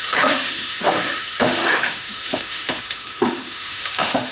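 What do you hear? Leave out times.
Boiled potato pieces and onions sizzling in oil in a kadai, with a slotted metal spoon stirring and scraping them and knocking irregularly against the pan.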